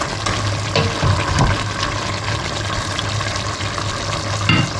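Pork and green beans in shrimp paste cooking in a stainless steel pot with a steady hiss, while a wooden spatula stirs and knocks against the pot a few times, the loudest knock near the end. A steady low hum runs underneath.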